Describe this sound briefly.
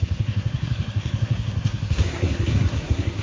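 An engine idling steadily, a fast, even low throb.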